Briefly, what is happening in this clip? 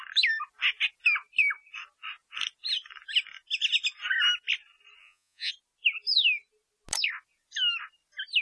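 Bird calls: a busy run of chirps, whistles and squawks.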